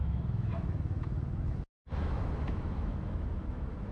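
Steady low rumble of street traffic, broken off by a brief dropout about two seconds in, with a few faint clicks.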